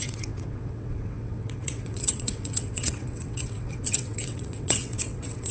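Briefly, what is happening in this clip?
Padlock keys and a steel split key ring clicking and jingling as they are worked off the ring by hand.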